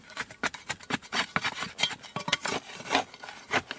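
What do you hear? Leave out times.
A shovel digging into dry, root-filled soil, with scrapes and knocks.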